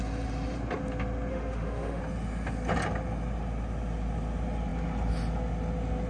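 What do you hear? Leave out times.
JCB 145 tracked excavator's diesel engine running steadily under load, with scattered sharp knocks and cracks as the bucket rips out brush and digs soil.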